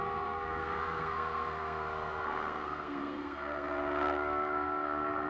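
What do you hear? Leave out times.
Motorcycle engine under way at speed, its pitch climbing as it pulls and dropping abruptly at several gear changes, with steady wind rush over the onboard camera.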